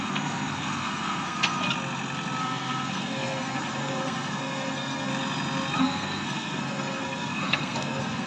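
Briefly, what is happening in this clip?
JCB 3DX backhoe loader's diesel engine running steadily as the backhoe arm digs, with a held mid-pitched tone that comes and goes. Sharp clanks and knocks from the bucket and arm sound several times over the engine.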